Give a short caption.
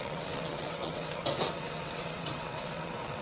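Gas wok burner running with a steady noise and low hum under a stir-fry.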